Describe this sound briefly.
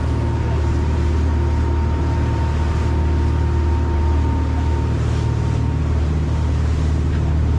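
A dive boat's engines running steadily at cruising speed, a deep even drone with a thin steady whine above it, mixed with the rush of the churning wake behind the stern.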